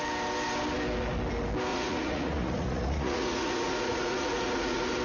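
CSX freight locomotive's air horn sounding its multi-note chord in blasts, the last one long and steady from about three seconds in, with the train running past underneath. The audio is boosted to the point of distortion.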